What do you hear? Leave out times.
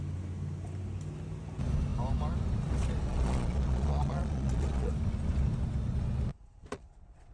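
Vehicle engine running, in short clips cut together.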